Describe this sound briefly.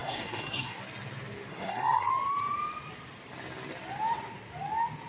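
Police car siren sounding in rising whoops.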